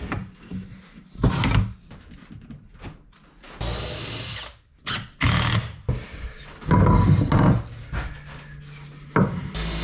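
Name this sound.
drill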